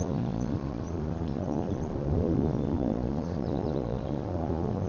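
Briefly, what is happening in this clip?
Wind noise, low and rising and falling.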